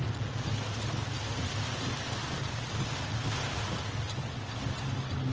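Heavy rain hitting a moving car, with the steady hum of the engine and tyres on a wet road, heard from inside the cabin.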